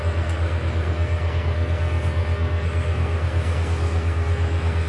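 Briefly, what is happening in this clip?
A steady, low machine hum with a fast, even throb and a faint steady whine above it.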